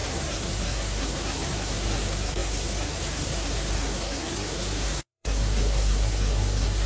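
Steady static-like hiss over a low buzzing hum, cutting out for a moment about five and a half seconds in and coming back with a stronger hum.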